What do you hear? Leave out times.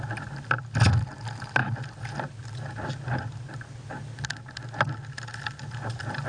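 A canoe under way, heard from a camera fixed on its bow: repeated knocks and clicks against the hull.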